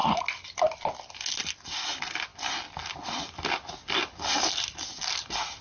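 A person chewing a stuffed mouthful of lettuce wrap close to the microphone: irregular crisp crunches of raw lettuce leaves.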